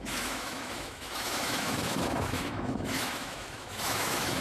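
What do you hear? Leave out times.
A large soaked sponge is squeezed by rubber-gloved hands in thick soapy foam, giving a wet squelching and crackling of suds.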